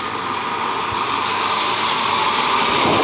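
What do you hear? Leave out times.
Homemade 3D-printed RC crawler's electric drive motor and gears whirring as it drives over asphalt, growing louder as it approaches.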